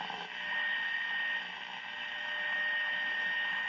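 Shortwave static hissing from the speaker of a 1939 Fada Model 169 AA5 tube radio, with a steady high whistle running through it; the hiss dips briefly about one and a half seconds in.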